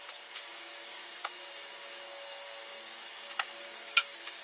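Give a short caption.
Scattered clicks and metal clinks of a ratchet and socket working loose a starter mounting bolt, coming in short clusters, over a faint steady hum.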